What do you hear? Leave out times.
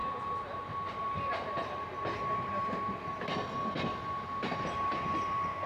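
Mumbai suburban electric local train running along the track, heard from its open doorway: steady wheel and rail noise with a constant high whine.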